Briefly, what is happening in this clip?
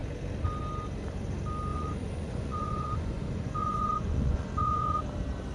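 Wheel loader's diesel engine running as it digs into a mulch pile.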